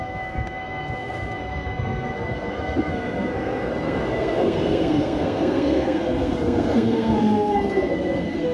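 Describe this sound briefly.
GVB Amsterdam tram approaching and passing close.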